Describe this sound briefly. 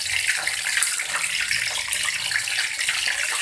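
Bakwan udang batter (shrimp and vegetable fritters) deep-frying in hot oil in an aluminium wok, the batch freshly put in: a steady, dense crackling sizzle.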